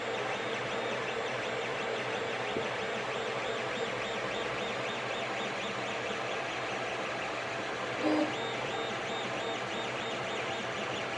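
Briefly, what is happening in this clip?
Creality CR-10S 3D printer running a print: a steady whir of its fans and motors, with faint shifting tones as the print head moves.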